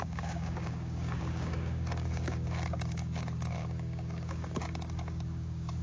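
Plastic parts and wiring scraping and clicking as cables are stuffed into a tight box at the base of an e-bike battery and a plastic cover is pressed into place. A steady low hum runs underneath.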